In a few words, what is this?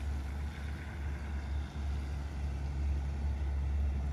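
background rumble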